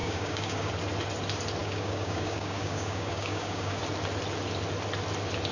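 Oil sizzling steadily as batter-dipped potato pinwheels shallow-fry in a pan, with a few faint pops and ticks and a steady low hum underneath.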